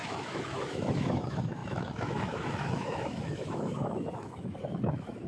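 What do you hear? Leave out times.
JCB 3DX backhoe loader driving along a road, its diesel engine running and its tyres rolling on tarmac, with wind buffeting the microphone as it moves alongside.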